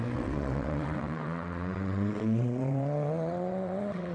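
Tuned car's engine accelerating hard away, its pitch climbing steadily for several seconds through one gear, then dropping at a gear change near the end.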